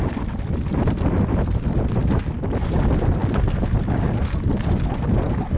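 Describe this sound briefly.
Wind buffeting a helmet-mounted microphone on a downhill mountain bike run, with the bike rattling and its tyres knocking over loose rock and ruts in many quick, irregular clicks.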